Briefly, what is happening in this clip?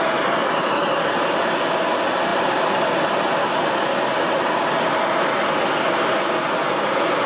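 Handheld hose-fed gas torch burning with a steady hiss, its flame playing on a brass strip held in a vise to heat it soft enough to bend. A faint steady whistle sits in the flame noise.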